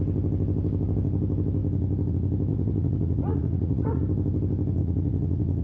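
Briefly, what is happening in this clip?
Kawasaki Teryx KRX 1000 side-by-side's parallel-twin engine, breathing through a cheap aftermarket muffler.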